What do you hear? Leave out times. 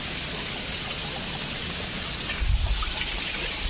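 Water trickling and running over rock into a rock pool, a steady hiss.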